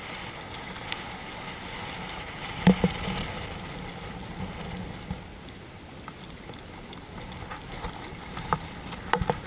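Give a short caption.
Water rushing and splashing along the hulls of a Hobie Cat catamaran under sail, a steady wash. Sharp knocks break through it.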